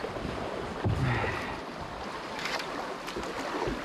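Fast, muddy river current rushing steadily around a kayak, with a single thump about a second in.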